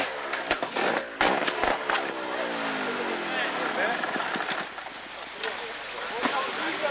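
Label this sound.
motorcycle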